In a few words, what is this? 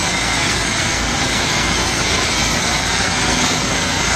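tractor engine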